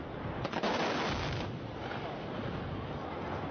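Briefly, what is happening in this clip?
Daytime smoke fireworks going off in rapid volleys: a continuous rumble of launches and bursts.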